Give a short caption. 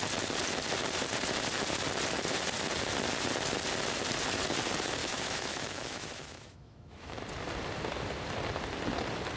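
Heavy rain falling steadily.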